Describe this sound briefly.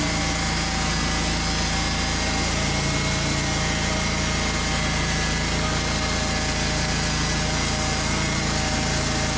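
Wood-Mizer LT35 portable band sawmill running steadily, its engine and band blade turning as the saw head moves along a white oak log.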